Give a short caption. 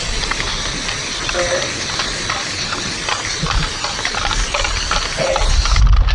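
Aerosol spray paint can spraying.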